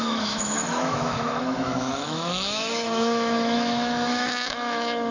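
Drift car engine revving hard through a slide, with tyres squealing and scrubbing. The engine pitch climbs over the first three seconds, holds high, then drops near the end as the car moves away.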